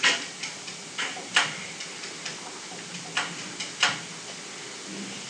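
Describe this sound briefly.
Pen strokes and taps on notebook paper while drawing graph axes and a curve: a series of short, sharp scratches and clicks at irregular intervals.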